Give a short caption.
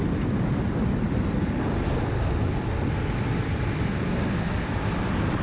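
Go-kart engine running steadily at racing speed, heard from a camera mounted on the kart, mixed with loud wind buffeting on the microphone.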